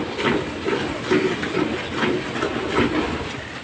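Hand-milking a cow: milk squirting from the teats into a metal pail in a steady rhythm of about two squirts a second, stopping near the end.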